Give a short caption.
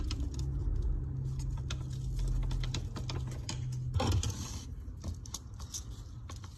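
Wooden chopstick stirring an ice-cream mix in a paper cup, making rapid small clicks and taps against the cup's sides, with one louder knock late on.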